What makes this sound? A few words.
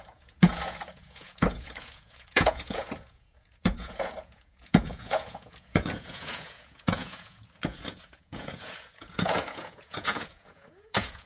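impacts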